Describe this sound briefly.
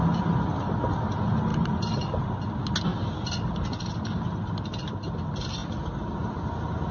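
Road, wind and engine noise of a vehicle driving, picked up by a dashcam microphone.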